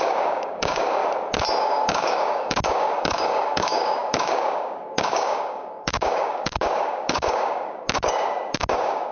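9mm CZ Shadow 2 Compact OR pistol firing a steady string of about fifteen shots, roughly one every two-thirds of a second, each shot followed by a short decaying ring.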